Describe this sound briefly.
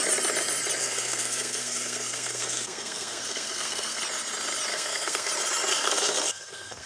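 Small electric RC crawler's motor and gearbox whining high-pitched as the truck drives.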